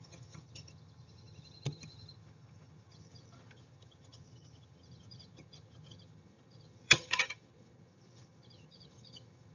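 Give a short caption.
Metal fence posts clanking as they are pulled and handled.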